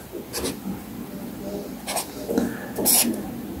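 Felt-tip pen drawing lines on paper: a few faint, short strokes, the loudest a little after three seconds in.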